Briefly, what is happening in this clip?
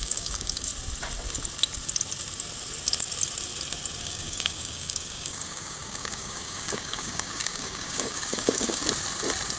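Sliced onions sizzling steadily in hot oil in an aluminium pan, being fried into beresta (fried onions).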